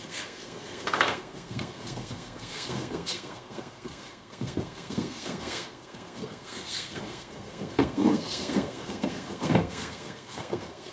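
Basenjis play-wrestling on a sofa: paws and bodies scuffling on the cushions, with irregular knocks and thumps. The loudest come about a second in and again around eight to nine seconds in.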